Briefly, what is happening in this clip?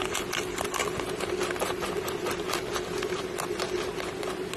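Rabbit chewing crisp lettuce leaves up close: rapid crunching clicks in runs, with short pauses between them, over a faint steady hum.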